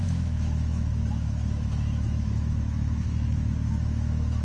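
Side-by-side UTV engine running steadily at low revs, close by, with creek water rushing around it.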